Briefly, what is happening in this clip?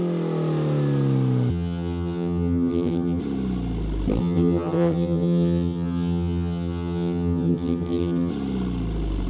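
Mini Cooper S John Cooper Works' 2.0-litre turbocharged four-cylinder engine revved again and again while standing still, heard at its centre twin exhaust. Each blip climbs sharply and falls away more slowly, with a few bigger revs, and pops and crackles as the revs drop.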